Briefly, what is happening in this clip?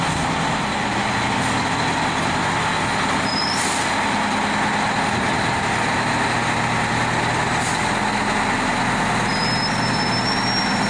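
Large airport crash-rescue fire truck's diesel engine running steadily as the truck drives slowly out of its station bay.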